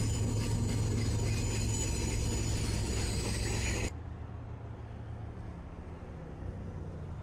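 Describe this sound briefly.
A train passing close by.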